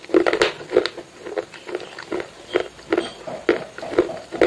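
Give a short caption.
Close-up biting and crunchy chewing of a hard, brittle food.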